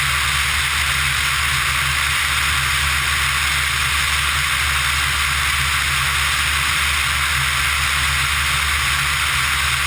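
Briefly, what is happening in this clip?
Steady in-flight noise of a Pipistrel Virus ultralight heard from a camera mounted outside on the airframe: an even rush of airflow over a low, steady engine-and-propeller hum.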